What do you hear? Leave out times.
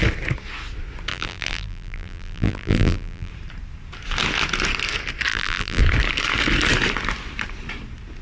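Gift-wrapped presents being pushed into a cardboard box: wrapping paper crinkling and rustling against the cardboard in irregular spells, with a couple of dull knocks.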